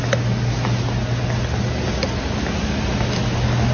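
Steady low hum of a moving elevator car, with a few faint clicks.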